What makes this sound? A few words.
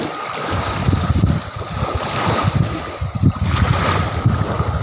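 wind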